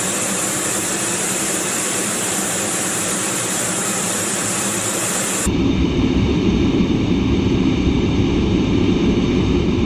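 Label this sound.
jet aircraft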